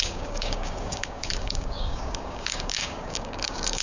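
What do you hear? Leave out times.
Knife cutting raw goose pieces on a wooden cutting board: irregular sharp knocks and cracks of the blade and bone against the wood.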